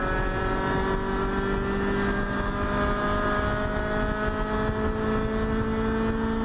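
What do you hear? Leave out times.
Honda B20B 2.0-litre four-cylinder engine heard from inside the car, pulling at high revs under power on a track lap.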